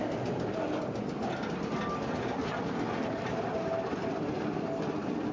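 Small narrow-gauge field-railway locomotive's engine running as the train pulls away, with its open passenger wagons rattling along the track.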